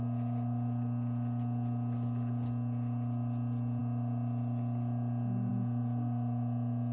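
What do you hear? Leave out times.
Steady electric hum from the motor of an industrial post-bed sewing machine: one even low tone with no stitching rhythm.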